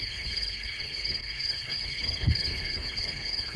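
Steady chorus of chirping crickets, a night-forest ambience, with one short low thump about two-thirds of the way through.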